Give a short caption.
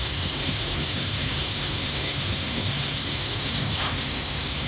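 Steady, loud hiss over a low rumble and hum from machinery at a scaffolded worksite, running without change.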